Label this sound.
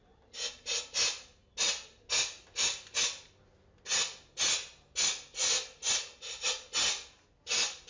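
spray gun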